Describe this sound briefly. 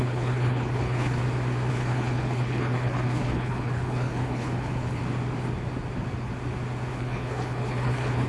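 An engine running steadily at a constant speed, a continuous low drone.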